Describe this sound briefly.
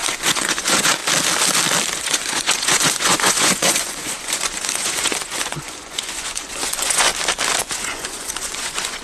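Dry thatching reed rustling and crackling as hands push in among and pull at the laid stems.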